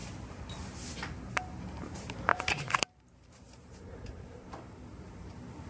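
Close handling noise: light rustling and a few sharp clicks over a faint steady room hum, the sound dropping away abruptly about two and a half seconds in and leaving only the hum.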